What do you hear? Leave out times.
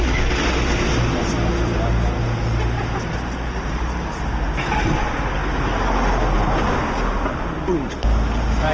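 Steady low rumble of a moving vehicle heard from inside its cabin, loud.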